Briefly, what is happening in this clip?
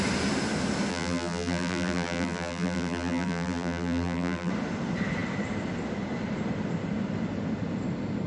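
Metro train pulling out of an underground station and into the tunnel.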